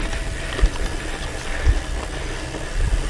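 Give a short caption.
Hardtail mountain bike riding over a rough dirt and gravel trail: wind rumbling on the microphone, tyres crunching and the bike's frame and parts rattling over bumps, with scattered sharp knocks.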